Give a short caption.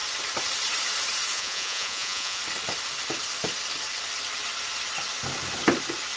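Bitter melon slices and onion sizzling steadily as they fry in oil in a kadai on a gas stove, with the pan being stirred and a few sharp clinks of utensil on metal.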